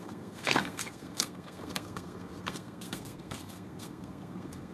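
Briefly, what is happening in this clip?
Thin pages of a Hobonichi Day-Free A5 planner being handled and turned by hand: faint, irregular paper rustles and soft taps.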